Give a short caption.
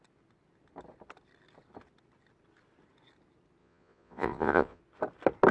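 Handling noise of fishing line being pulled in and wound onto a plastic handline spool.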